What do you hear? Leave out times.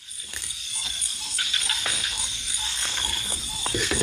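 Night crickets and other insects chirping faintly.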